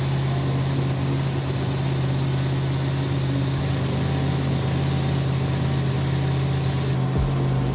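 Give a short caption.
Supercharged 454 cubic-inch Chevrolet big-block V8 running steadily on an engine dyno at a constant fast idle of about 2000 rpm. This is the fresh engine's camshaft break-in run.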